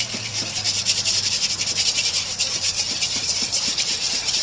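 Wire balloon whisk beating a mustard vinaigrette base against a stainless steel mixing bowl: quick, even, scraping strokes, starting just after the start.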